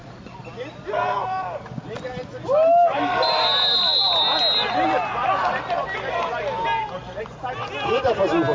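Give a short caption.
Shouting and chatter from players, coaches and spectators on a football sideline.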